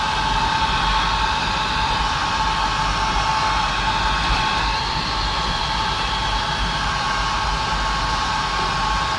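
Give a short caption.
Handheld hair dryer running steadily, a rush of air with a steady whine.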